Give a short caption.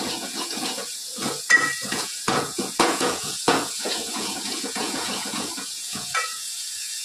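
A spoon knocking and scraping in a cooking pot as spiced dal is stirred, over a steady frying sizzle.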